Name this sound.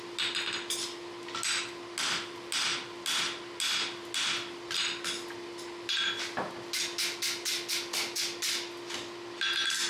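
hammer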